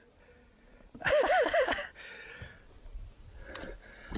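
A man's short wordless vocal sound, its pitch wavering up and down, about a second in. Faint clicks and a low thump follow near the end.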